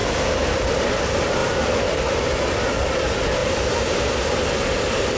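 Hot air balloon inflator fan running steadily: a loud, even rush of air with a constant hum, blowing cold air into a balloon envelope as it fills.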